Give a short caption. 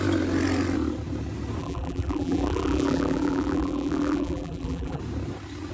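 Small motorcycle's engine running as it is ridden along a street, its note shifting a few times with throttle and gear changes.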